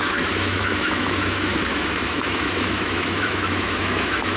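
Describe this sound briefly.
Thick coconut and curd gravy with elephant yam pieces bubbling at a rolling boil in a steel pot, with scattered pops of bursting bubbles over a steady low rumble and hiss from the gas burner. The boil is reducing and thickening the curry.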